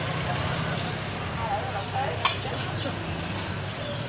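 Steady low rumble of street traffic, with faint voices in the background and a small click about two and a half seconds in.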